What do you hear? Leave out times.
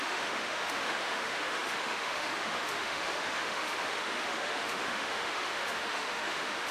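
River water running steadily, an even rushing with no breaks.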